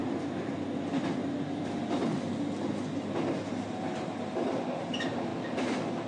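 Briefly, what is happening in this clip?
Electric commuter train running along the line, heard from inside the front car: a steady rumble with the wheels clicking now and then over rail joints, swelling louder a couple of times.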